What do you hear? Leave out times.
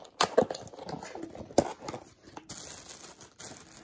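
Cardboard boxes and plastic packaging being handled: box flaps pulled open and plastic bags crinkling, with scattered knocks and clicks. It starts after a brief quiet moment.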